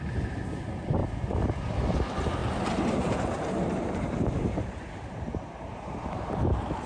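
TasRail hi-rail truck passing, a broad vehicle noise that builds to a peak about two and a half seconds in and then eases. Wind buffets the microphone throughout.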